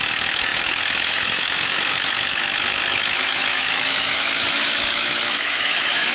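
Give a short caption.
Tractor engine sound running steadily, its pitch slowly rising and falling, broken by three abrupt short cuts to silence.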